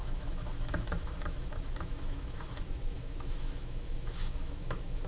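Stylus clicking and tapping on a tablet screen while handwriting a word, small irregular clicks over a steady low hum.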